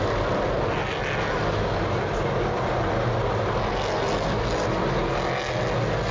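Steady drone of race-car engines running on the circuit at a distance.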